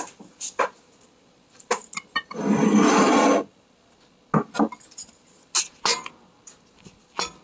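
Chopsticks clinking and knocking against a ceramic bowl while the bowl is handled and the black-bean-sauce noodles are mixed: a scattered run of short sharp clicks. Near two and a half seconds in there is about a second of rustling, scraping noise.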